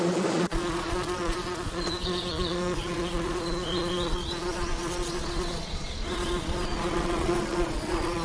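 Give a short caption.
A swarm of bees buzzing in a dense, steady drone.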